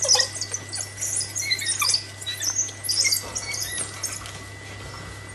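A pack of African wild dogs feeding on a carcass, making many high-pitched twittering and squealing calls over one another. A steady low hum runs underneath.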